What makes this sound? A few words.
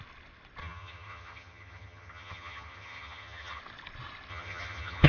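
water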